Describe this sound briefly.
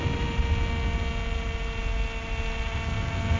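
Multiplex Easy Star RC plane's electric pusher motor and propeller running at a steady high whine, heard from a camera on the airframe with wind rush underneath.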